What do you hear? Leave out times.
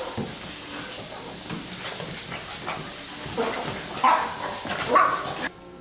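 Small dogs scuffling during play.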